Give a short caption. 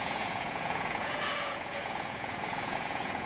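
Homemade circular sawmill's blade running and cutting lengthwise through a teak log, a steady dense mechanical noise.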